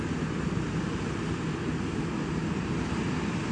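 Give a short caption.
Custom-built rice combine harvester cutting and threshing rice: a steady drone from its engine and threshing machinery.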